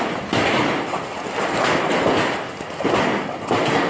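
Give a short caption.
Heavy wind-driven rainstorm.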